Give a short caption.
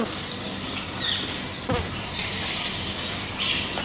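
Outdoor ambience with faint high bird chirps.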